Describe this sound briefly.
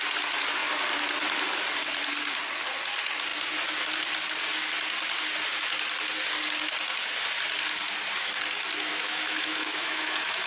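Model E233 series 3000 electric train running on plastic viaduct track: a motor hum with fast, dense clicking of the wheels over the track.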